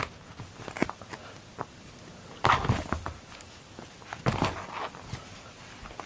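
A cat scrabbling and pouncing on a foam floor mat as it chases a string toy: soft scattered taps, with two louder scuffs about two and a half and four and a half seconds in.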